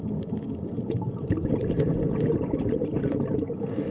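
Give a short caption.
Underwater sound picked up by a diving camera: a steady low water noise.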